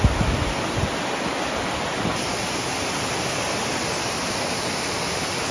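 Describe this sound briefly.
Waterfall and the rocky cascade below it rushing in a steady, full roar of falling water.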